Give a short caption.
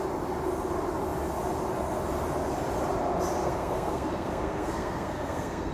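SMRT C151 metro train heard from inside the carriage, running through a tunnel.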